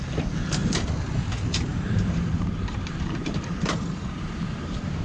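Boat outboard motor running low and steady in neutral, with a few short sharp clicks over it.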